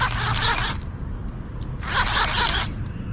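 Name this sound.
fishing reel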